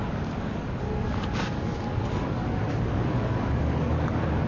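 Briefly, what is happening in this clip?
Steady low rumble of motor-vehicle traffic.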